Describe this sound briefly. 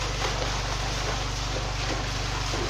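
Water jetting from a pipe outlet into a concrete fish pond: a steady splashing hiss over a low steady hum.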